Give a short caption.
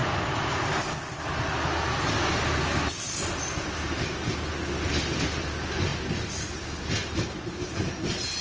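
Adelaide Metro diesel railcar passing close by: a steady engine and wheel rumble.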